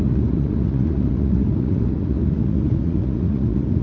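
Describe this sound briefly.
Boeing 737-900 touching down, heard from the cabin over the wing: steady engine and airflow noise with a thin whine.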